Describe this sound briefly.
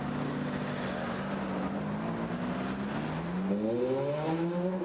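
Ferrari F430 Spider's 4.3-litre V8 running at low, steady revs.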